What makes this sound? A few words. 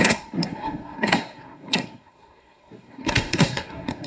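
magnet balls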